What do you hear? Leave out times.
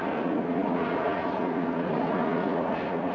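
Twin jet engines of a Sukhoi Su-30 fighter running loud and steady.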